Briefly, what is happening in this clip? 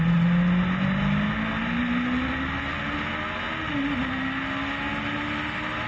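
Onboard sound of a small race car's engine running hard at speed.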